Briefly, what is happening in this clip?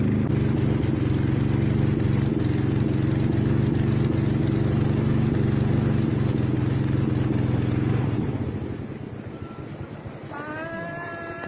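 Motorboat engine running steadily at an even speed.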